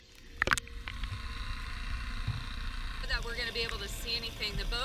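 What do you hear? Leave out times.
Wind and water noise on the microphone aboard a small inflatable dinghy, with voices.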